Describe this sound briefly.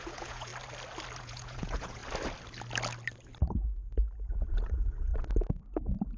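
Lake water splashing and sloshing around a swimming dog, picked up by a camera strapped to its back.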